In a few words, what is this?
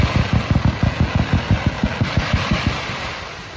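firecrackers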